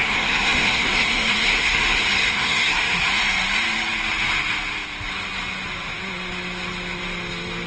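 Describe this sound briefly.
Motorcycle engine running hard at speed, with heavy wind rush on the bike-mounted camera's microphone; the engine pitch wavers up and down as the revs change.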